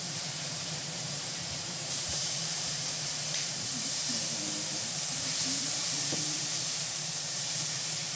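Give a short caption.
Food frying in a hot iron wok.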